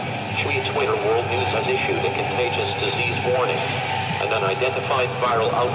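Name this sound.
alert tone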